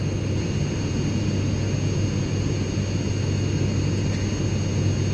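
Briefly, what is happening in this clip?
Airliner flight-deck background, a steady low rumble and hum.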